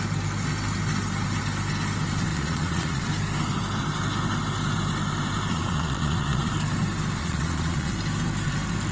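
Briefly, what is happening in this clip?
John Deere 5055E tractor's diesel engine running steadily as it pulls and drives an old one-row corn picker through the corn, with the machinery's noise over the engine hum.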